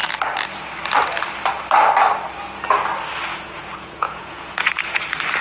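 Empty plastic water bottle crinkling and crackling as it is handled and squeezed: a dense run of sharp crackles and clicks.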